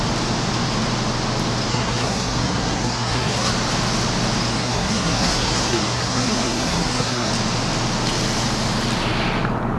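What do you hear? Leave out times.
Indoor swimming pool ambience: a steady low hum under an even wash of water noise as a swimmer kicks on her back.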